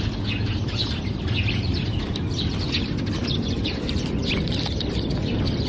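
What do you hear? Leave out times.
Small birds chirping, many short calls scattered throughout, over a steady low noise.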